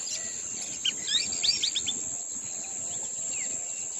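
Several birds chirping and calling in quick, short whistled notes, over a steady high-pitched whine.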